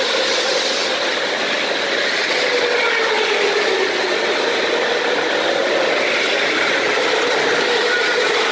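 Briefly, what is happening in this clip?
Go-karts running laps on an indoor track, their motors droning steadily with a pitch that rises and falls as they speed up and slow down.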